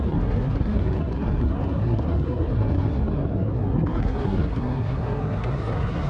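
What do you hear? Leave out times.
Loud, steady rush of wind buffeting the camera microphone at an aircraft's open jump door and in skydiving freefall.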